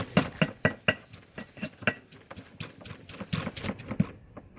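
Stone pestle pounding spices in a deep stone mortar, grinding a spice paste until it is fine. A steady run of dull knocks, about four a second, stops about four seconds in.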